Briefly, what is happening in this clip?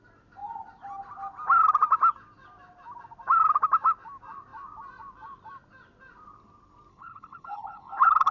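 Zebra dove (perkutut) cooing.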